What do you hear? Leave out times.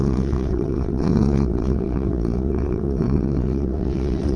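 House cat purring steadily, rising and falling in slow waves with its breathing.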